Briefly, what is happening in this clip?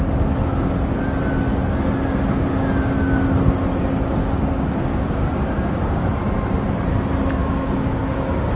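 A steady low rumble with a constant hum from an outbound oil products tanker's machinery as it passes, mixed with wind buffeting the microphone.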